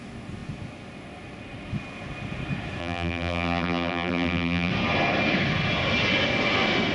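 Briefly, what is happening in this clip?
Boeing 737 jetliner's twin jet engines at takeoff power as it climbs out.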